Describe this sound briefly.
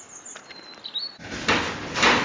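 Small birds chirping and tweeting over a faint outdoor hiss.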